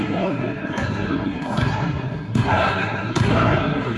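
A basketball dribbled on a gym floor: four bounces, a little under a second apart, with a voice shouting over the later ones.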